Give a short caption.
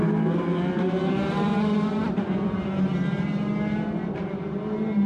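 Open-wheel single-seater racing cars running on a circuit, several engines at once, their notes climbing and dropping as they accelerate and change gear.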